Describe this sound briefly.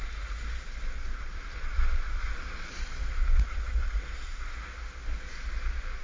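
Wind buffeting the microphone of a helmet-mounted action camera while skiing, a steady low rumble under the hiss of skis sliding on packed snow.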